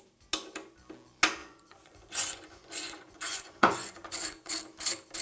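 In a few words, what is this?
ratchet wrench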